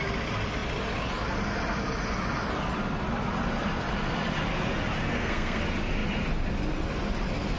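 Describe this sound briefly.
Street traffic running steadily, with engine rumble and several short vehicle horn honks.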